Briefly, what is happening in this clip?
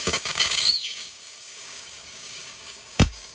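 Oxy-fuel cutting torch cutting into the steel of an excavator cylinder end: a steady hiss with a few sharp pops.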